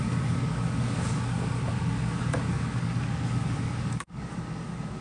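Steady hum of a kitchen fan, with a faint click of a utensil on the foil pan about two and a half seconds in. Near the end the sound cuts out for an instant and comes back quieter.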